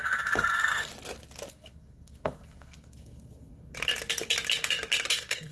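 Funko Soda can's sealed metal lid tearing free with a sharp snap and about a second of scraping rip. A few seconds later comes a quick run of clicks and rattles as the opened can is shaken and its loose pog knocks around inside the metal can.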